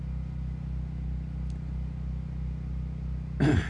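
A steady low hum with no speech, and a short breath near the end.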